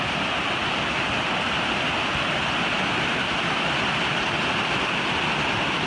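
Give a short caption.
Rushing floodwater of a swollen, muddy stream pouring over rocks.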